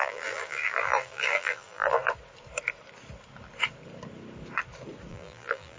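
Metal tongs clinking against a stainless steel pot and the crab shells in it as the crabs are turned. Several sharp clinks in the first two seconds or so, then single clicks about once a second.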